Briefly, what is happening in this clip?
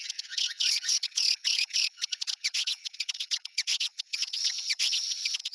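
Swiftlet lure call (suara tarik walet): a dense, continuous chorus of rapid, high twittering chirps from many swiftlets, a recording played at a swiftlet house to draw the birds in to roost at dusk.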